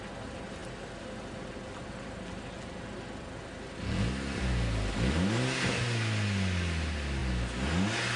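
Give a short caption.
A 2008 VW GTI's 2.0-litre turbocharged four-cylinder, heard at the exhaust tips.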